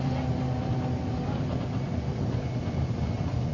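MCW Metrobus double-decker's diesel engine running, with a steady rumble underneath. Its pitched engine note fades away about a second in while the rumble carries on.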